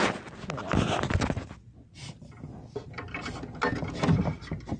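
Irregular knocks, clicks and light rattles of a wooden wall clock case being handled and moved, with a short quiet stretch about one and a half seconds in.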